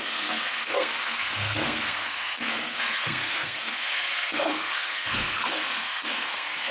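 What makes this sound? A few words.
frying food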